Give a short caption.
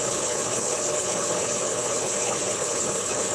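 Bench drill press running steadily with a freshly resharpened 1.0 mm drill bit cutting into a thin metal plate: a steady, even machine hum with a high hiss.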